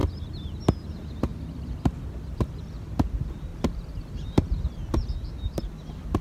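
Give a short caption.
Soccer ball being juggled (keepie-uppies).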